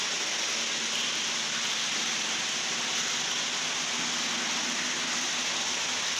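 Water rushing and splashing as it jets out of a 1½-inch float valve into a concrete tank, a loud steady rush. The ball float hangs low, so the valve is open and the tank is filling.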